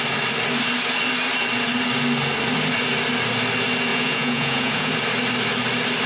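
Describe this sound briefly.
Rat Rig V-Core 3 3D printer running a high-speed print at very high acceleration: a steady whir of its cooling fans over a hum from the motion system that pulses and shifts as the toolhead darts back and forth.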